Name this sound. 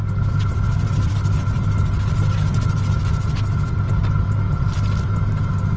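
engine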